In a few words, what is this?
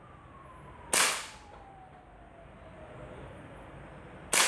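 air pistol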